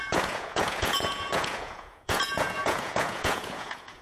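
Pistol fired in a quick string of about seven shots at steel targets, the steel ringing with a bell-like clang after several of the hits.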